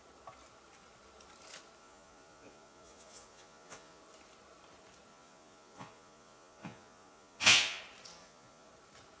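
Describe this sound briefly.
Hand saw cutting through wood in quick, even strokes.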